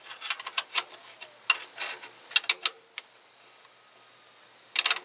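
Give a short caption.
Ratchet wrench clicking in quick runs with pauses between, as the mounting bolt of a worn serpentine belt tensioner is backed out a little at a time.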